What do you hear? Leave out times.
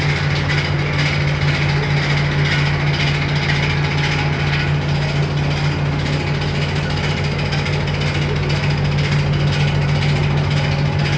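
Tugboat's diesel engine running steadily, heard on board as a low hum with a fast, even rattle over it.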